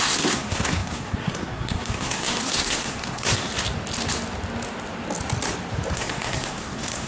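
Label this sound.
shrink-wrap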